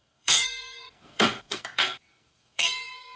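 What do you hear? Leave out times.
Sharp clinks and taps of a spoon and spice jars against a stainless steel mixing bowl as seasonings are added. Some strikes leave a brief metallic ring. The knocks come in several quick clusters of two to five, with short quiet gaps between them.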